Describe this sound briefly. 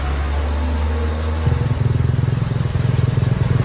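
Motor vehicles running on a road.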